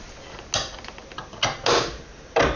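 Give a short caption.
Small metal clicks and knocks as a clevis pin is worked through the brake pedal and servo pushrod clevis.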